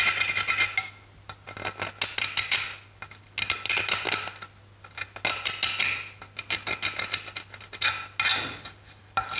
erkrath, neandertal, altes museum, steinzeitwerkstatt - steinzeitwerkstatt - schiefer und feuerstein
klänge in der steinzeitwerkstatt des museums neandertal - hier: beschriftung von schiefer mit feuerstein
soundmap nrw: social ambiences/ listen to the people - in & outdoor nearfield recordings, listen to the people